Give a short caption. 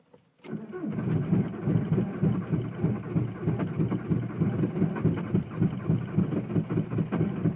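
Starter cranking the 1.9-litre PD turbodiesel of a 2004 Volkswagen Jetta TDI in deep cold, about −27 °C, in two attempts.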